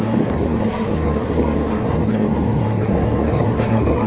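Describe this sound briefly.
Inside a 2012 Gillig Low Floor 40-foot transit bus under way: the engine and drivetrain give a steady low drone.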